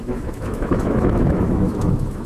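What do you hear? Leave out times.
Thunder from a lightning strike over steady rain.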